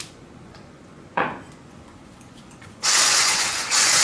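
Electric hand mixer switching on about three seconds in and running steadily at low speed, its beaters churning cream into a whipped egg-and-sugar batter in a glass bowl. Before that, a single light knock.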